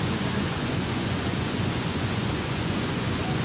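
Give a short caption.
Steady rush of water flowing through the dam's spillway, an even hiss with no letup.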